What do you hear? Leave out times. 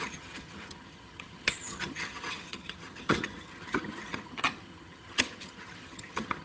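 Hand-handling noise on a Honda GCV160 lawn mower engine's plastic housing and controls: about half a dozen sharp clicks and knocks, with rubbing and scraping between them.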